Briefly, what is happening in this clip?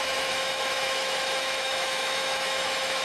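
Spindle of a home-made CNC router running at steady speed, a constant whine over a noisy rush as it mills holes in a wooden board.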